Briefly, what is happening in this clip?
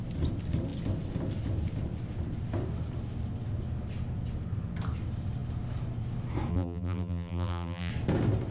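Water dripping and trickling during hand wet sanding of a painted motorcycle tank's clear coat, with scattered short splashing and rubbing noises.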